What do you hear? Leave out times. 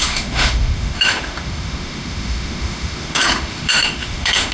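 A hand ratchet and socket on the flywheel bolts of a Subaru EJ257 engine hanging from a hoist, giving irregular sharp metallic clicks and clinks.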